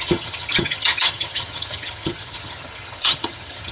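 A few scattered light clicks and taps from painting supplies being handled, such as a brush and watercolour palette. The loudest comes about a second in and another a little after three seconds.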